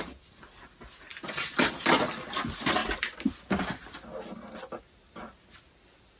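Scattered small knocks, taps and rustles of things being handled close by, with one sharper tap about one and a half seconds in.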